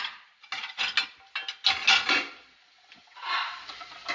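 Dishes and cutlery clinking and clattering as they are loaded into a dishwasher rack: a run of sharp clinks over the first two and a half seconds, then a softer rustling noise about a second before the end.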